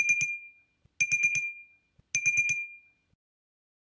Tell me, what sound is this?
A ding ding sound